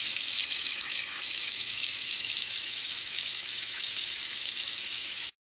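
Faucet running, its stream splashing onto a soaped wig in a stainless steel sink with a steady hiss. It cuts off abruptly near the end.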